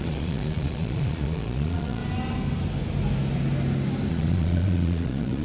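Low hum from a Panasonic CS-S10HKP inverter air conditioner's indoor unit running with its blower stuck, so it does not spin freely and the unit is very noisy.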